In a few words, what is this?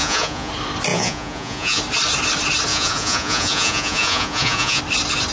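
paintbrush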